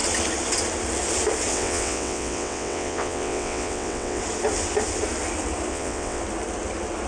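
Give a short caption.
Shrimp and julienned vegetables frying in oil in a steel pan over a gas burner, a steady sizzle, with scattered clicks and scrapes as the food is stirred in the pan.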